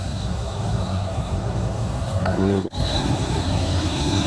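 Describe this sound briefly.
Small electric motor and propeller of a micro pizza-box RC plane built on ParkZone Vapor parts, whining steadily in flight.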